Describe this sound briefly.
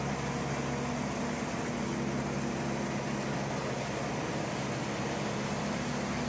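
Diesel engine of a JCB tracked skid-steer loader running steadily under load as it grades sand with a leveller blade. Its note wavers slightly as it works.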